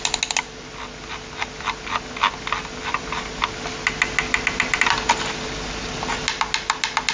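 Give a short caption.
Corsair Dark Core RGB PRO gaming mouse buttons clicking in several quick runs.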